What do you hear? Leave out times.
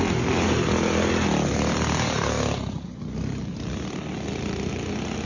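Small go-kart engines running hard as karts race around a dirt track.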